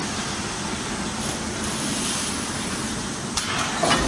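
GI coil cut-to-length line running: steady mechanical noise with a low hum from the feed rollers and drives, and a sharp click near the end.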